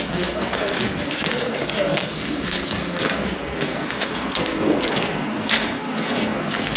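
Footsteps at an unhurried walking pace, with people talking indistinctly in the background.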